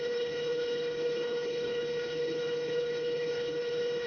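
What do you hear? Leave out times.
A steady electrical hum.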